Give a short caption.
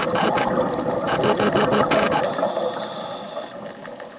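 Scuba diver breathing through a regulator underwater.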